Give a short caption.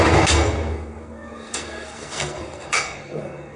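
A wall switch clicks and an Anchor kitchen exhaust fan starts up.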